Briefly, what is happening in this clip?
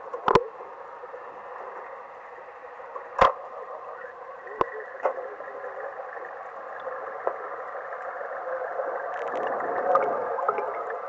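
Muffled water gurgling and sloshing heard through a camera held underwater, cut off at both the low and high end, with a few sharp knocks.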